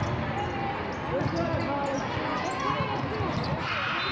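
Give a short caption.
Busy indoor volleyball hall: a steady din of many overlapping voices and shouts, with scattered sharp ball hits and bounces.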